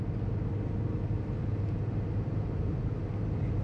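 Steady low rumble of a car's engine and tyres on the road, heard inside the cabin while driving.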